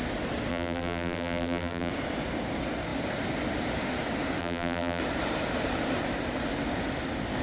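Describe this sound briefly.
Sea surf breaking over a rocky shore.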